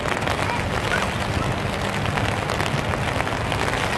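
Light rain pattering steadily, with faint distant calls over it.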